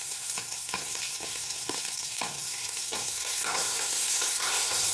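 Chopped onions sizzling in hot oil in a stainless steel kadhai, with a spatula scraping and clicking against the pan as they are stirred. A faint steady tone joins about three and a half seconds in.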